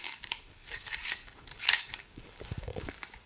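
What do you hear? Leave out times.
Small clicks and rattles of a hand riveting tool being handled, as a blind rivet nut is screwed onto its threaded mandrel.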